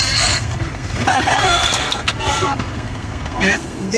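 Steady low rumble of a car cabin on the move, with a few short, high, quavering calls over it: one about the first half second and another near the end.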